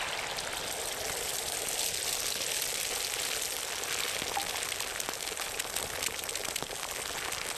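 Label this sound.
frying eggs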